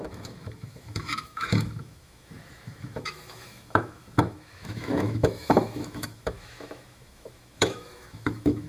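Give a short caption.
Irregular knocks, clicks and clatter of small parts and hand tools being handled on a wooden workbench, coming in bunches with short pauses between.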